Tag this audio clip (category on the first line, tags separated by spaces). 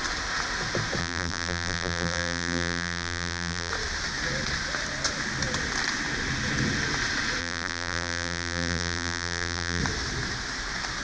Soundscapes > Nature
phenological-recording soundscape data-to-sound raspberry-pi alice-holt-forest sound-installation